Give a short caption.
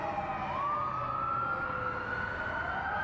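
Sirens of a fire department ambulance and fire engine responding.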